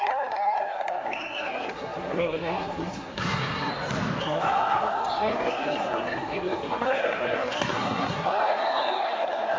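Indoor volleyball rally on a hardwood gym floor: players' long shouted calls, sneakers squeaking and the ball being struck in a few sharp hits, all echoing in the hall.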